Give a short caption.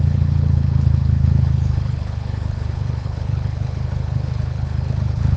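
Honda Civic Type R FK8's turbocharged 2.0-litre four-cylinder cold-starting through a Kakimoto Racing Regu.06&R exhaust.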